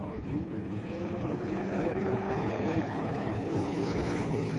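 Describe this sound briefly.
A pack of IMCA stock cars racing on a dirt oval, their V8 engines running hard together. The pitch rises and falls again and again as the cars lift and accelerate through the turns and the field sweeps past.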